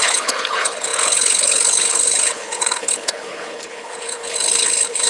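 Coping saw cutting out the waste between dovetail tails in a wooden board, a fine rasping stroke after stroke. The sawing pauses for about a second and a half just past the middle, then starts again.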